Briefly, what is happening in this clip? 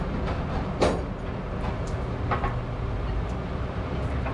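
Heavy diesel log truck idling while parked, a steady low rumble.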